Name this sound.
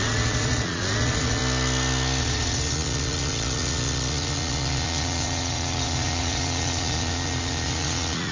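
brush cutter engine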